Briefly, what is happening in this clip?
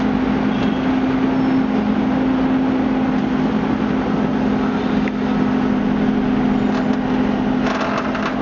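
Hidromek backhoe loader's diesel engine running steadily under load while its bucket digs a trench, with scattered scraping and cracking of soil and broken asphalt.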